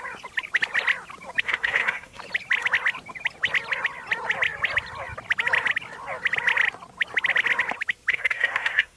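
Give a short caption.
Common quail calling: a dense, unbroken stream of rapid chattering calls, with a few brief breaks.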